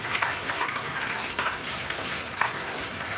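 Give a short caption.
Battered shrimp tempura deep-frying in hot oil in a frying pan: a steady crackling sizzle of bubbling oil, full of tiny pops.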